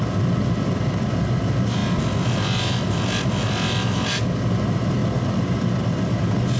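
Bench polishing motor spinning a cloth buffing wheel with a steady hum, and a hissing rub each time a small metal watch part is pressed against the wheel: about two seconds in, again from about three to four and a half seconds, and near the end.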